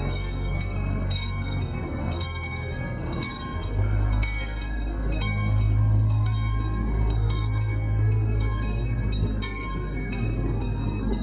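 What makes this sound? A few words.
crossing bell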